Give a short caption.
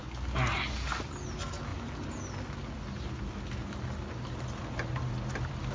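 Rustling and light clicks of gloved hands handling ignition wires in a car's engine bay, over a low steady rumble.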